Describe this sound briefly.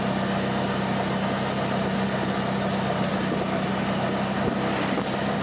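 The small engine of a CNG three-wheeled auto-rickshaw running steadily while under way, heard from inside the open passenger cabin along with road and wind noise.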